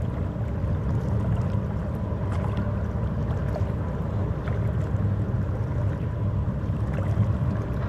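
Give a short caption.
Steady low rumble and hum of the cruise ship Crystal Symphony's machinery under way, with a few faint clicks.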